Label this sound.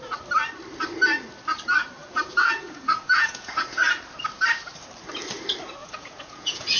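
chicken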